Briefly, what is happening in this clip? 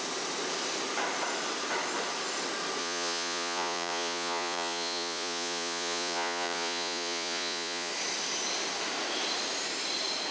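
R68A subway train pulling out and running past on the far track: a steady rumble with wheels clattering over rail joints.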